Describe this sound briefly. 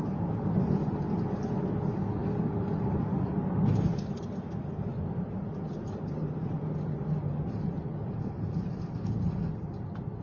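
Steady road and engine noise inside a moving police patrol car at highway speed, heard through the in-car dash camera.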